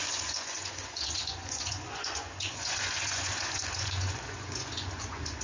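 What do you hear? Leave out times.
Breadcrumb-coated fish fingers deep-frying in hot oil.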